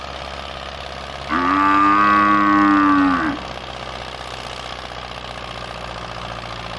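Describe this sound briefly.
Cows mooing: three separate moos.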